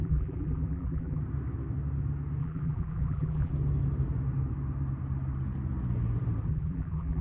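Car engine running at low revs as the car rolls slowly, heard from inside the cabin; its note rises a little about one and a half seconds in.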